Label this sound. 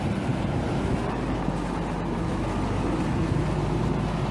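backup alarm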